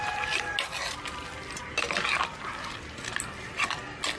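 Metal ladle stirring soup in a stainless steel pot, clinking and knocking against the pot's sides several times; the sharpest knock comes about half a second in.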